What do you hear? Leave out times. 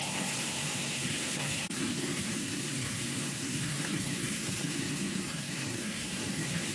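Beef steaks sizzling steadily in hot oil in a ridged grill pan, over a steady low rumble.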